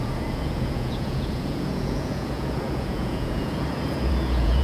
向山遊客中心, Nantou County - Bird and traffic sounds
Bird and traffic sounds
Zoom H2n MS+XY
Yuchi Township, Nantou County, Taiwan, 18 May, ~07:00